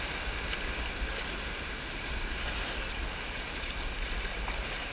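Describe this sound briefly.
Whitewater rapids rushing and churning around an inflatable raft, with a low rumble of wind on the microphone.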